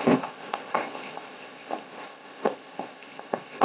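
Scattered light taps and clicks of fingers and a slim tool working at the end flap of a small cardboard toy box to open it, about half a dozen separate ones, with the sharpest click just before the end.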